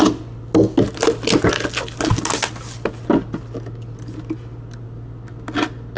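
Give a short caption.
Trading-card packaging of cardboard, plastic and a metal tin being handled and opened by hand.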